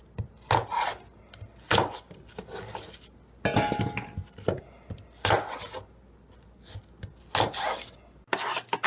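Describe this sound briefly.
A large kitchen knife cutting through apples and knocking down onto a white plastic cutting board.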